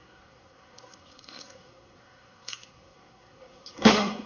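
A man sniffs loudly and sharply through the nose about three and a half seconds in, smelling something held close to his face, and the sniff ends in a brief low hum. A couple of faint small clicks and rustles come before it.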